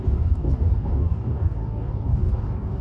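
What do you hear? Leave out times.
Cabin noise of a car driving on an unpaved red-earth road.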